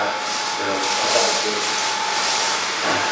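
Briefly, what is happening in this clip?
Battery-powered blower fan of an inflatable T-Rex costume running steadily, keeping the suit inflated.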